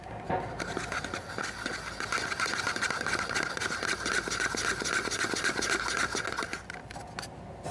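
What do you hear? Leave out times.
Metal spoon-spatula clinking and scraping inside a paper cup while stirring primer surfacer with thinner. A few sharp taps come first.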